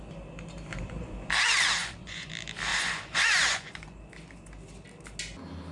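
Handheld electric drill spinning up in three short bursts, its motor whine rising in pitch with each trigger pull; the second burst is quieter than the other two.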